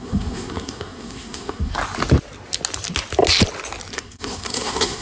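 Clear plastic wrapping on acoustic foam panels crinkling and rustling as the panels are handled, with sharper crackles about two seconds and three and a half seconds in.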